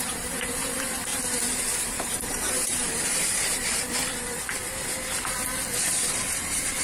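A honeybee buzzing faintly in a steady hum, drawn to the freshly uncapped honeycomb, with a few faint sharp clicks.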